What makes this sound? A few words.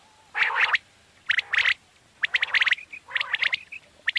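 quail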